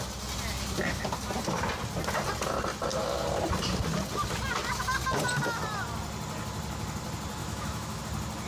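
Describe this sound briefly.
Backhoe loader's diesel engine running steadily while its bucket bashes a burnt-out car body, with several loud crashes of crumpling metal at irregular intervals.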